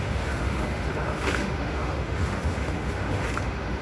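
Steady low rumble of a small wooden river boat under way on the water, with faint voices in the distance.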